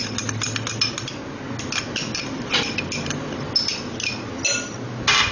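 Metal spoon clinking and scraping against a bowl while garlic-ginger paste is scraped out of it: a quick series of light clinks, then a longer scrape a little after four and a half seconds in.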